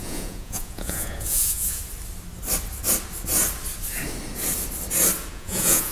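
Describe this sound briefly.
Fineliner pen drawing lines on paper.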